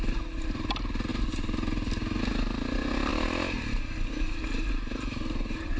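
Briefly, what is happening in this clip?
Honda CRF250L's single-cylinder four-stroke engine running under load at low trail speed.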